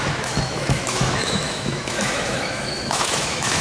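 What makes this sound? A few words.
badminton racket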